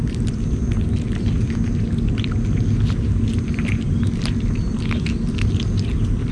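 Cats and kittens crunching dry kibble close up: many quick, irregular crisp crunches. A steady low rumble runs underneath.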